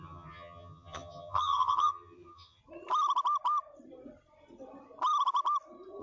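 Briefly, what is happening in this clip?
Zebra dove (perkutut) cooing.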